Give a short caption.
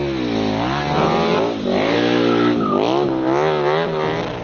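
KTM 1290 Super Duke R EVO's V-twin engine revving up and down several times while the bike is drifted, with tyre squeal from the spinning rear tyre.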